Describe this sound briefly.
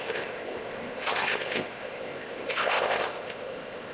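Wet mortar being mixed by hand.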